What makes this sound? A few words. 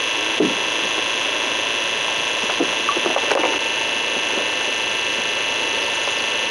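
background hiss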